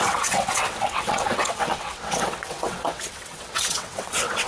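A dog panting faintly, with scattered light scuffs and ticks.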